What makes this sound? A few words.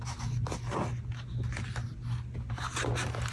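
book pages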